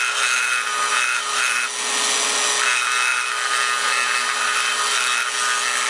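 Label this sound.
file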